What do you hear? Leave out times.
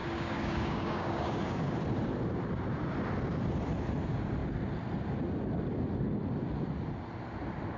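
Boeing 767 twin jet engines running as the airliner taxis at low power, a continuous jet rumble and hiss, with wind buffeting the microphone in repeated gusts.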